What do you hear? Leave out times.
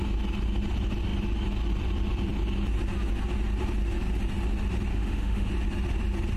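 Car ferry's diesel engines running with a steady low drone and hum as the ship gets under way.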